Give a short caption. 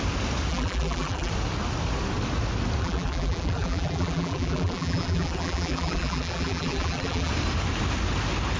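Steady rushing splash of fountain jets falling into a pool, mixed with the low rumble of city traffic.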